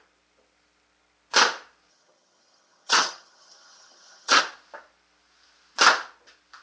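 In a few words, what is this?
paintball marker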